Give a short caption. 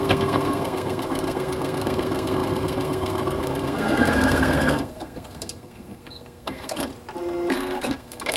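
Electric domestic sewing machine stitching a quilt seam, its motor whining steadily at a fast pace, settling a little lower in pitch.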